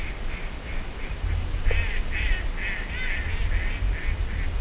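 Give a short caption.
Ducks calling.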